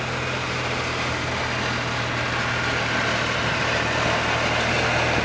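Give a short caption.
Jet engines of a landing Boeing 767-300 freighter.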